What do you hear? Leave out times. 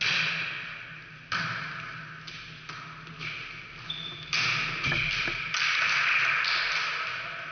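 Volleyball being struck during a rally in a large gym hall.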